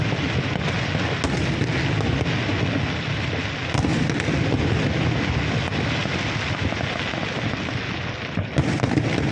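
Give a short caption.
Aerial fireworks going off: a continuous run of bursts and crackle, with about five sharper, louder bangs standing out.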